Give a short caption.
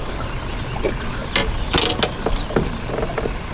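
Scattered clicks and knocks of fishing tackle being handled on a boat deck over a low steady rumble.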